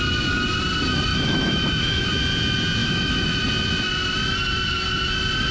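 DJI Avata FPV drone with Axis C175 motors in flight: a steady, high-pitched motor and propeller whine, over a low rumble of strong wind.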